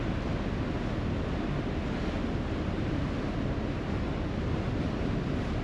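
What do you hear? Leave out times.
Ferry's propeller wake churning and rushing at the stern in a steady wash of water noise, with wind buffeting the microphone.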